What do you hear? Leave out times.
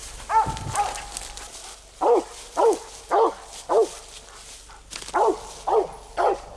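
Squirrel dog giving its treed bark up a tree at a squirrel.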